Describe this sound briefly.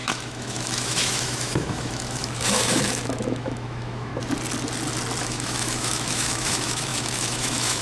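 Plastic food-prep gloves crinkling and shredded cheese and crumbled meat rustling as toppings are spread by hand over a pizza base, over a steady low hum.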